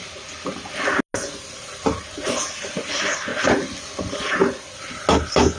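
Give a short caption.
Spatula stirring vegetables being sautéed in a metal pressure cooker: irregular scraping and clacking against the pot.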